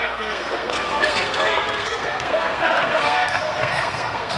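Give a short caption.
Basketball game in a gym: a ball dribbling on the hardwood floor, with voices from players and spectators echoing around the hall.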